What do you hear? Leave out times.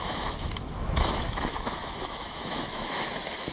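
Mountain bike rolling fast through a thick layer of dry fallen leaves, a steady rushing noise of tyres in the leaves.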